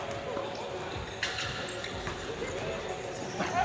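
A basketball being dribbled on a hardwood gym floor, with faint voices in a large hall around it.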